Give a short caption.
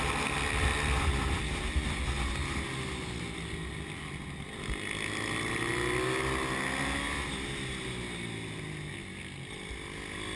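Single-cylinder pit bike engine heard from on board at full racing pace. The revs climb in rising sweeps on the straights and drop back for the corners, over and over.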